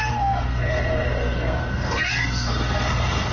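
Domestic cat giving two short meows that rise in pitch, about two seconds apart.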